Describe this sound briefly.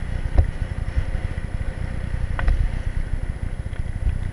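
Riding noise of a mountain bike on a rough dirt trail, recorded by a camera mounted on the bike: a steady low rumble with rattles and occasional sharp knocks as the bike goes over bumps.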